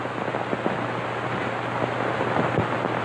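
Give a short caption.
Steady hiss with scattered crackles and pops over a low steady hum, slowly getting louder: the noise of an old 1950s television broadcast recording with no programme sound.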